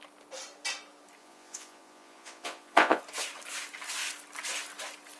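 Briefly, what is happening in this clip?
Hands mixing and kneading crumbly cassava-and-flour dough in a plastic bowl: irregular rubbing and squishing with frequent sharp knocks against the bowl, over a faint steady hum.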